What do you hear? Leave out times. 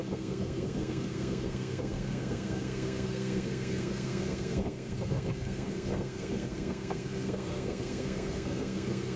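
Speedboat engine running steadily at cruising speed: an unchanging drone heard from inside the covered passenger cabin, with wind noise on the microphone.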